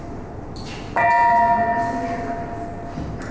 八事 名古屋 CSquare 鐘
20 June 2010, 20:22